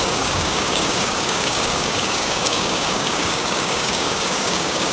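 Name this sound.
rain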